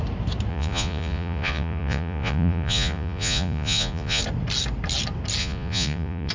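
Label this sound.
ratchet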